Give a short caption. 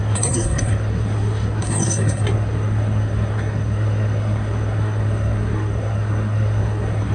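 Semi-truck diesel engine idling steadily, heard from inside the cab.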